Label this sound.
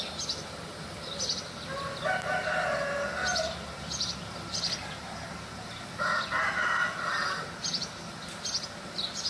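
rooster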